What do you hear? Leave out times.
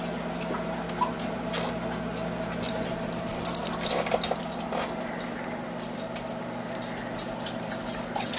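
Dogs playing on a carpeted floor: scuffling with scattered light clicks and jingles over a steady low hum.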